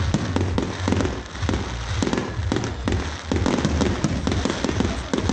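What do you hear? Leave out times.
Fireworks display.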